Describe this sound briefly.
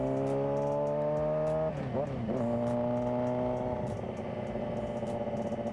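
Suzuki GSX-R sport-bike engine heard from the rider's seat.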